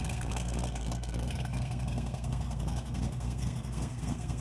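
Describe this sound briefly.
A 468 big-block Chevy V8 with a double-pumper Holley carburettor idling steadily, a low even note with no revving.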